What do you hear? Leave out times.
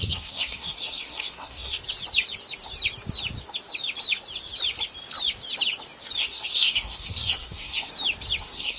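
Chickens clucking and birds chirping, a near-constant run of quick, high, falling chirps, with a few low thumps now and then.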